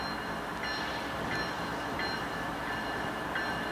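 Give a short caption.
Approaching train running steadily in the distance.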